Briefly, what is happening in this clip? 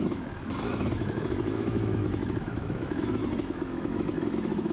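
Honda CR250R two-stroke dirt bike engine with an aftermarket pipe, revving continuously as it is ridden, its pitch rising and falling as the throttle is worked.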